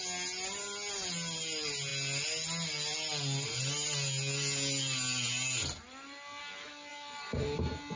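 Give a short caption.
Handheld rotary multitool with a cut-off disc cutting through the protruding threaded rods of an air-spaced variable capacitor: a high motor whine with a grinding hiss.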